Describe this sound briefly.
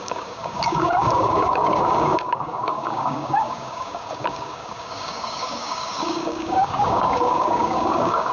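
Underwater sound of a scuba diver breathing through a regulator: irregular bubbling and gurgling of exhaled bubbles, with short hissing inhalations at intervals.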